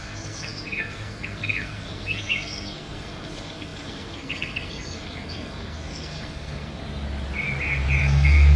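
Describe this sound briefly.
Outdoor ambience of birds chirping in short, scattered calls over a steady low rumble.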